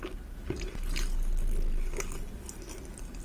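Close-miked chewing of a flaky Nutella-filled croissant: scattered crisp crackles of the pastry layers and wet mouth sounds. A loud dull low rumble swells and fades between about a half and two seconds in.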